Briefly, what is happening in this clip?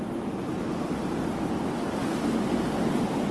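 Steady wash of city traffic on a wet street, with tyres hissing on wet asphalt.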